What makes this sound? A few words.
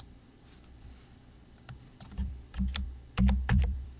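computer keyboard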